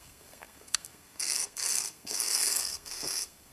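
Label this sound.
drinking straw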